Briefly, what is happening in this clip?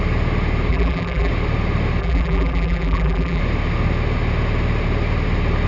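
SD1 Minisport ultralight aircraft's engine running steadily in flight, with a constant hum and airflow.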